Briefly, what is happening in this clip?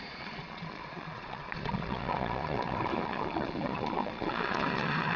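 Scuba diver's regulator breathing heard underwater through the camera housing.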